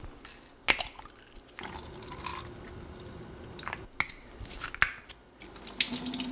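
Small plastic bottles and caps handled at a stainless steel kitchen sink: scattered sharp clicks and knocks with liquid sloshing and dripping, and tap water running over a bottle about five and a half seconds in.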